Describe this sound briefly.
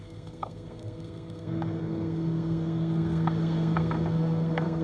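Camp breakfast cooking in short cuts.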